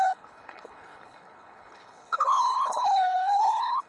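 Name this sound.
dog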